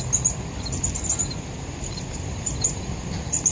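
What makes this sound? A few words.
cardinal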